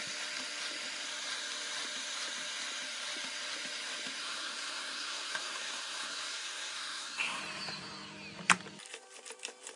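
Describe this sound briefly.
Zelmer Solaris ZVC502HQ vacuum cleaner motor running with its top cover off, test-run after its shorted mains cable was replaced.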